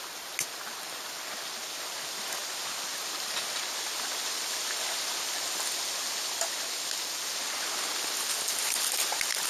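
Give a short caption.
Twigs snapping by hand and a small wood fire crackling in a steel twig-burning camp stove, over a steady hiss.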